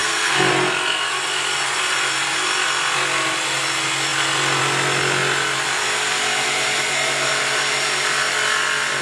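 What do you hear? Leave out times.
DeWalt jigsaw with a coarse-toothed blade cutting a curve through plywood. The motor holds a steady speed, with a high whine over the noise of the blade chewing through the wood.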